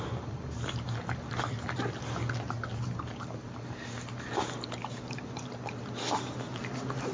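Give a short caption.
Boxer mother licking and nuzzling her newborn puppies: soft wet licking and mouth clicks.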